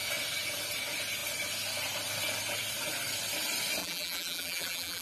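Chillies frying in oil in a pan on a gas stove, a steady, even sizzling hiss.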